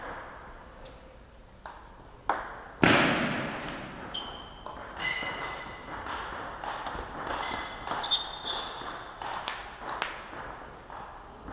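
Table tennis ball clicking off bats and the table with short ringing pings, the hits coming at irregular intervals. There is one loud thud about two and a half seconds in.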